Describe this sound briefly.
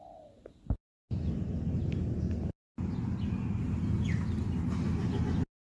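Wind buffeting the phone's microphone outdoors, a loud low rumble that starts and stops abruptly at the edits, with a few faint bird chirps over it. Before that, a quiet stretch with a short soft coo-like call and a click.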